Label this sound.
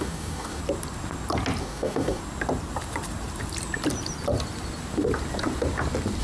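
kayak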